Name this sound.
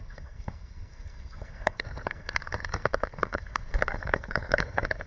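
fishing reel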